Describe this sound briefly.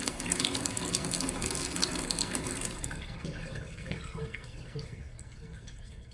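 Heavy rain falling.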